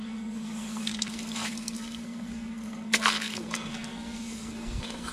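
Sea water sloshing and lapping against shoreline rocks, with one short sharp splash about halfway through. A steady low hum runs underneath.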